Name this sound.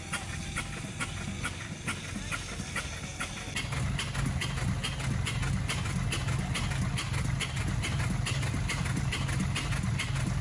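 pump engine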